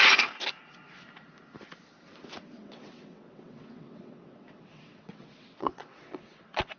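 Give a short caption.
Steel trolley jack being worked and pulled out from under a car.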